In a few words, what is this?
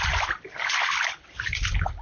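footsteps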